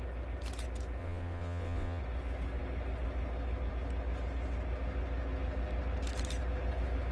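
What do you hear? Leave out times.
EMD GP38 diesel-electric locomotive with a two-stroke V16 engine approaching at low speed. The engine runs with a steady low drone that slowly grows louder, with scattered sharp clicks over it.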